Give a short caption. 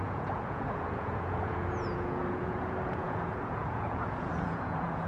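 Steady outdoor background noise with a faint low hum, and three faint, short, high chirps falling in pitch from a small bird.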